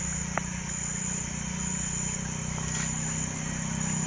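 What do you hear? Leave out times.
Shallow stream water running and rippling around a person wading and working his hands in the water, under a steady high-pitched drone, with a few short sharp clicks.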